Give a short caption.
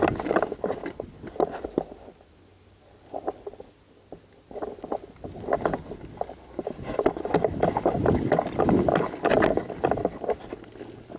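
Handling noise from a marker-mounted camera: scraping and rustling against clothing and gear as the paintball marker is carried, coming in bursts with quieter gaps.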